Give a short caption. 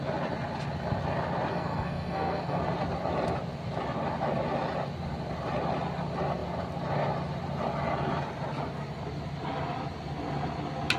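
Gas brazing torch hissing steadily while a copper refrigerant line is brazed onto a replacement compressor, over a steady low machine hum.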